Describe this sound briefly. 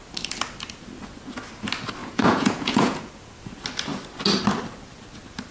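Cardboard box being opened by hand: irregular scrapes, crackles and tearing of the cardboard flaps and tape.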